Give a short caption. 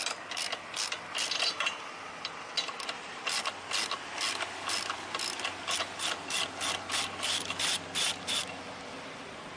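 Hand ratchet with a socket clicking in quick runs as it backs a bolt out of the cast aluminium cover of a boat lift's motor housing. A passing boat's engine drones low underneath.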